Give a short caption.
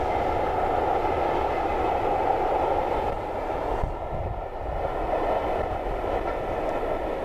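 Steam locomotive 34067 Tangmere, a three-cylinder Bulleid Pacific, working hard at the head of its train of coaches, with the rush of its exhaust and the running of the train on the rails heard together.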